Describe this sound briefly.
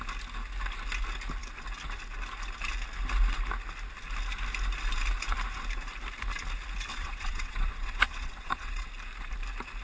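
Mountain bike riding fast down a loose rocky trail, heard from a helmet-mounted camera. Wind rumbles on the microphone over the hiss and crunch of the tyres on rock and gravel, and the bike rattles, with frequent sharp knocks from the rough ground.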